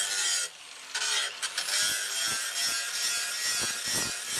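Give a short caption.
Angle grinder with a sanding disc grinding the cutting edge of a steel axe head to bright metal.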